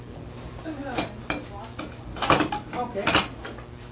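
Dishes and cutlery clinking and clattering as they are handled, with a few sharp knocks in the second half.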